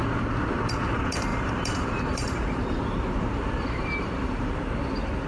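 A cat rattling a metal front-door knocker: four sharp metallic knocks about half a second apart, over steady outdoor street noise.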